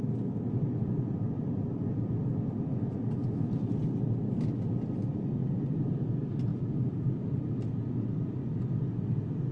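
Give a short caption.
Steady cabin drone of an ATR 72-500's twin turboprop engines and propellers in flight, heard from inside the passenger cabin, with a faint steady whine above the low roar.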